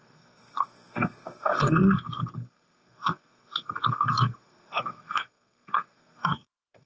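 Computer mouse clicking: about a dozen short, irregular clicks with a brief cluster of small clicks and rustle near two seconds in.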